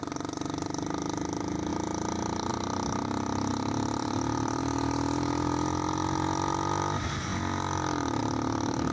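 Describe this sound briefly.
Motorcycle engine running while riding on a rough dirt road.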